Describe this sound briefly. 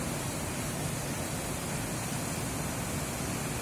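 Waterfall rushing steadily over rocks, a continuous even roar of water.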